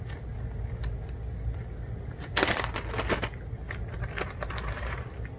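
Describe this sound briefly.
Plastic zip-top bag of soil crinkling and rustling as it is handled and opened.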